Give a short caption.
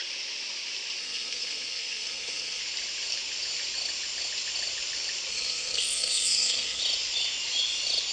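Tropical jungle ambience: a steady high chorus of insects.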